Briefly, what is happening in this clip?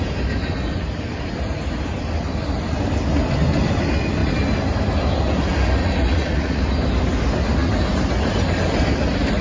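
Freight cars of a passing Norfolk Southern mixed freight train rolling by: a steady noise of steel wheels running on the rails.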